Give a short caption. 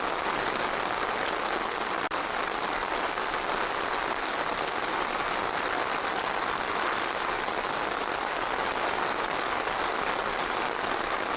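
Steady rain falling on trees, an even, unbroken hiss of drops.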